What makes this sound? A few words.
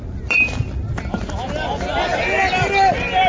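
baseball bat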